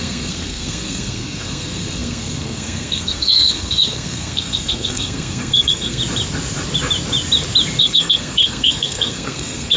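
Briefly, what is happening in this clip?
Young chicken peeping.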